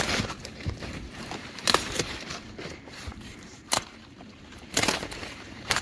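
Thousand-headed kale leaves being snapped off their stalks by hand: about five sharp cracks, roughly one every second, with leaves rustling between them.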